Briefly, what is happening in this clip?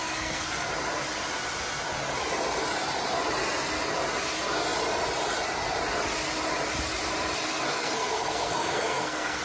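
Handheld hair dryer running steadily, blowing air through hair wound on a round brush.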